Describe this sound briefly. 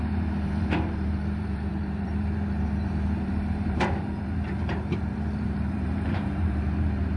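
Caterpillar 320D excavator's diesel engine running steadily while it digs, with a few short sharp clanks and knocks from the bucket and linkage working the soil.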